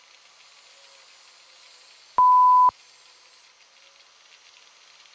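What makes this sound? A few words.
angle grinder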